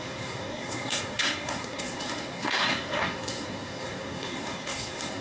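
A deck of tarot cards being shuffled by hand: scattered soft clicks and flicks of the cards, with one louder short rustle a little under three seconds in.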